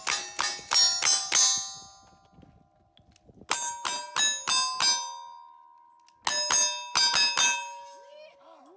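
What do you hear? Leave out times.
Gunshots fired at steel plate targets in a cowboy action shooting stage.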